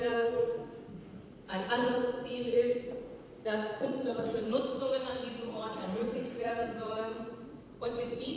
Aktuelle Stunde Hamburgische Bürgerschaft. Stadtentwicklung, Gängeviertel, Kunst, Kommerz - Anja Hajduk, Senatorin Stadtentwicklung und Umwelt. 04.11.2009
THEMEN DER AKTUELLEN STUNDE
1. Wer gegen wen? Kultur - Kommerz – Stadtentwicklung (GAL)
2. Schwarz-grüne Haushaltsakrobatik - statt klarer Informationen planloser
Aktionismus (DIE LINKE)
3. Für ganz Hamburg - stadtverträgliche Entwicklung des Gängeviertels (CDU)
4. Gängeviertel - Stadtentwicklungspolitik nach dem Motto „Alles muss raus“ (SPD)